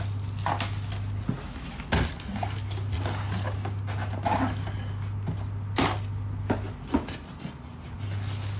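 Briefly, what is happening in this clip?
Plastic packaging and cardboard being handled: rustling and crinkling with scattered sharp knocks and clicks.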